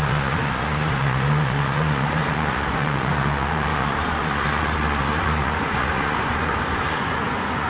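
Steady drone of motor traffic: a low engine hum over a wash of road noise, the hum fading in the last couple of seconds.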